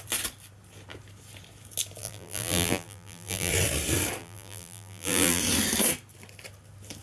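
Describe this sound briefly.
A cardboard parcel being opened by hand.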